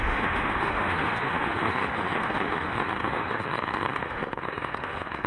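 Crackling stars of a Supreme Fireworks sky shot after it bursts overhead: a dense, continuous crackle of many tiny pops, like heavy rain on a surface, slowly fading toward the end.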